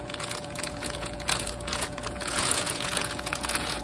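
Clear plastic bag crinkling and rustling in a dense run of small crackles as it is pulled off a model horse.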